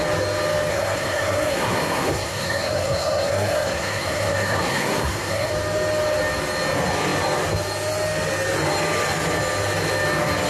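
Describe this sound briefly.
Corded stick vacuum cleaner running continuously over a shaggy carpet, a steady motor whine over a dense rush of suction, its loudness swelling and easing.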